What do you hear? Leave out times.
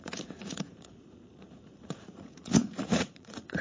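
A knife slicing through clear packing tape on a cardboard box, with tape tearing and crackling in several rasping stretches. The box knocks and scrapes in between as it is handled and turned over.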